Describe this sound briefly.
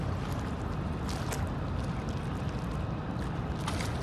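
Steady low outdoor rumble beside a wide river, with a few faint ticks and, here and there, faint high tones that rise and fall.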